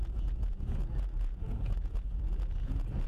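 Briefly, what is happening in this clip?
Steady low rumble of a car's engine and tyres heard from inside the cabin on a snowy road.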